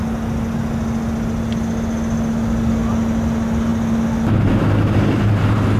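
Outdoor background noise picked up by a camcorder microphone: a steady low hum under an even hiss. About four and a half seconds in it changes abruptly to a louder, deeper hum.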